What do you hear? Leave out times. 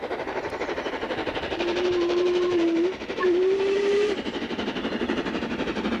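Steam locomotive hauling a train of coaches under steam, its exhaust growing steadily louder as it approaches.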